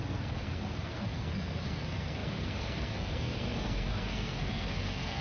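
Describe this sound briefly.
City street traffic: the engines of passing cars, tricycles and motorcycles running in a steady wash of noise.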